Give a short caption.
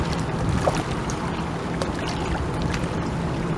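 Steady low hum of a distant boat motor over wind and lapping water.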